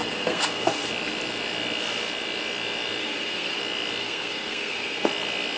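Steady, faint electric hum of a refrigerator compressor pumping air into the air cannon's reservoir, with a few light clicks about half a second in.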